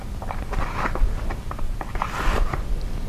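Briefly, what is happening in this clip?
Cardboard trading-card box being opened by hand: rustling, scraping and tearing of its wrapper and seal, with scattered light clicks of the cardboard.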